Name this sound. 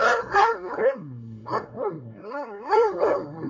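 dog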